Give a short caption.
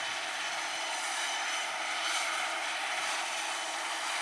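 The two Pratt & Whitney Canada PW127-series turboprop engines of an ATR 72-600 running steadily at low power with both propellers turning: a continuous turbine whine over propeller hum.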